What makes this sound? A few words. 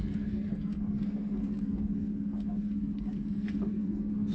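boat motor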